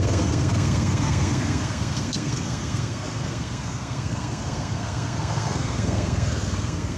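Steady low background rumble with no clear event in it, and one faint tick about two and a half seconds in.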